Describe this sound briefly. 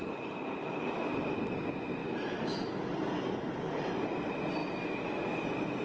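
Alstom R160A-1 subway train running through a station without stopping: a loud, steady rumble of wheels on track, with high, steady wheel squeals that come and go as it passes.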